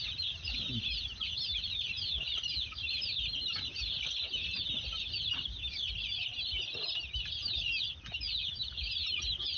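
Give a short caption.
A large flock of young chicks peeping together: a continuous chorus of many overlapping short, high, falling peeps.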